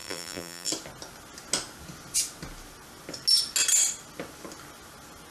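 Glass beer bottles and a drinking glass clinking and knocking as they are handled on a tabletop. The loudest is a pair of sharp metallic clinks about three seconds in, as the cap is levered off a bottle of home-brewed beer.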